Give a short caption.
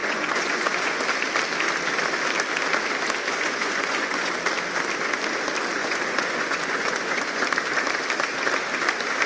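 A large audience applauding steadily, many hands clapping at once without letting up.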